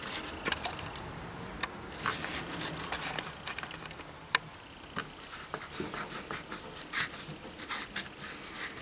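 Fingertips rubbing and pressing a plastic dry-film solder mask sheet down onto a circuit board: irregular faint scratchy swishes with small clicks, as the film is smoothed to push out bubbles.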